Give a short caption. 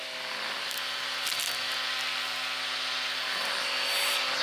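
Vacuum cleaner running steadily, its motor a hum with several held tones, as the nozzle sucks dry soil, grit and small debris off a textured mat.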